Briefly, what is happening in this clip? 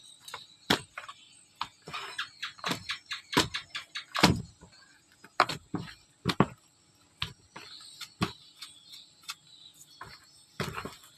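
Raw fish being handled and moved about by hand in a plastic basin during salting: irregular knocks and soft wet slaps.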